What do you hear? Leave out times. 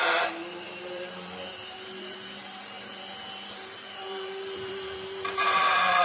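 Dremel rotary tool with a thin stone grinding bit running with a steady whine, grinding into pine wood.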